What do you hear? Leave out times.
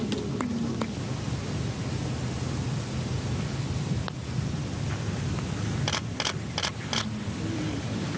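Steady outdoor wind noise with a faint murmur of spectators.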